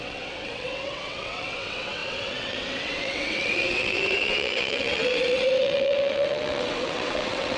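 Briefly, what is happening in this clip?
Electric multiple unit pulling away from the station and accelerating past, its traction motors giving a whine of several tones that rise steadily in pitch, over the rumble of the wheels on the rails.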